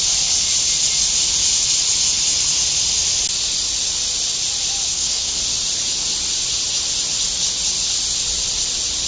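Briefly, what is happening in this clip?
Cicadas singing in a dense, steady chorus, a continuous shrill high-pitched hiss.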